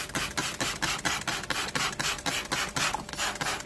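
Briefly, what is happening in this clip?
Hand trigger spray bottle squeezed rapidly and repeatedly, misting water onto a seed tray of potting mix.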